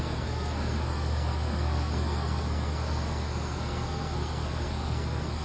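Steady low background hum over a faint even hiss, with no distinct events.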